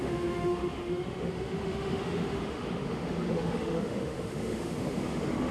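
A TRA EMU700-series electric multiple unit pulling out of the station and rolling past close by, its wheels and running gear rumbling steadily. Over this is the faint whine of its electric traction motors, climbing slightly in pitch as it picks up speed.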